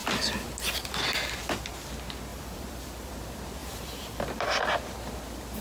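Rustling and clicking of a small cosmetic package, a hand cream tube and its wrapping, being opened by hand. A cluster of crinkles and sharp clicks comes in the first two seconds, and a shorter burst about four and a half seconds in.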